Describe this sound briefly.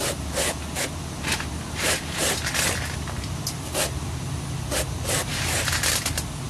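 A knife scraping along a green bamboo pole in quick repeated strokes, shaving off thin strips.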